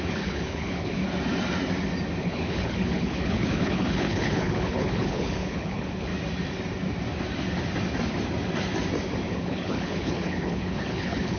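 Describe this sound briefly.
Covered hopper cars of a BNSF freight train rolling past close by: a steady, loud rumble of steel wheels on the rails, with scattered clicks as the wheels cross rail joints.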